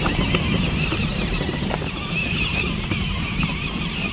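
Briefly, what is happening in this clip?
Electric 1/5-scale Redcat Clawback RC rock crawler driving slowly over loose dirt, its motor and drivetrain whining steadily, with a few faint clicks.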